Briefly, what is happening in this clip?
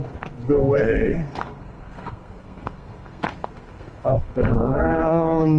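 Footsteps on a loose gravel and rock path, with a man's voice breaking in several times with short, unclear vocal sounds.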